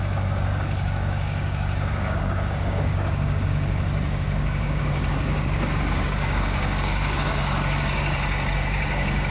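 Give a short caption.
Komatsu D20P bulldozer's diesel engine running steadily.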